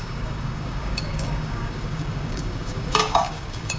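Metal tools and parts clinking and tapping as a coilover shock is worked on in a spring compressor: scattered light clinks, with a louder cluster of ringing clinks about three seconds in. A steady low hum runs underneath.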